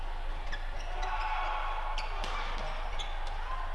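Badminton rally: rackets hit the shuttlecock with short, sharp cracks, several in quick succession. The loudest comes about two and a half seconds in, over the steady background noise of the hall.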